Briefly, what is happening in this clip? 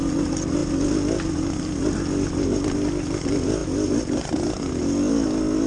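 Trials motorcycle engine running as the bike is ridden along, the revs rising and falling with the throttle, with a few brief drops in level.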